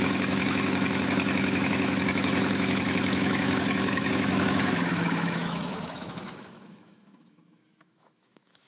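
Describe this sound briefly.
Diesel engine started on a thermostart cold-start aid, running steadily.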